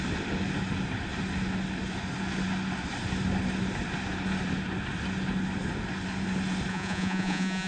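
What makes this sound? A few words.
bulldozer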